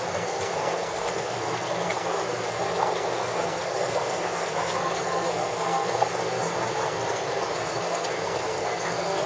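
Steady hissing noise with no distinct events.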